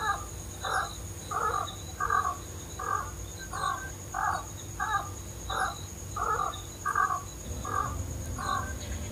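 A bird calling in a regular series of about a dozen short calls, a little under two a second, spacing out and stopping near the end, over a faint steady high tone.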